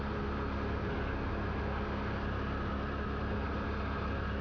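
ATV engine running steadily while riding, its pitch holding even.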